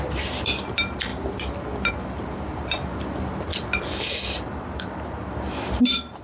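Metal spoon clinking and scraping against a glass bowl of soupy noodles several times, with a slurp of noodles and broth about four seconds in. A last clink comes near the end as the spoon is set down in the bowl.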